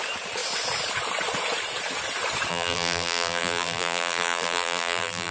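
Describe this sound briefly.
Small, shallow forest stream running over stones and leaf litter: a steady babble of flowing water.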